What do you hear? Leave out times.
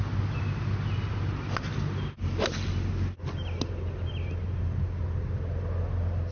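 Golf iron swung at a ball and striking it off the hosel in a shank.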